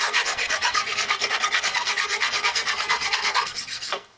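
Mill file rasping in quick, short back-and-forth strokes across a brass screw head left proud of the wood, filing it down flush. The filing stops shortly before the end.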